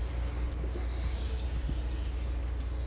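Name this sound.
impact wrench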